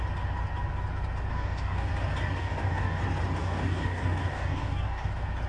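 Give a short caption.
Detroit diesel engine of a Freightliner semi truck running steadily at low revs, heard from inside the cab, with a faint steady high whine over the deep drone.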